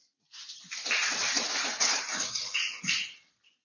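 Audience applauding. It starts about half a second in, builds within a second, and dies away shortly before the end.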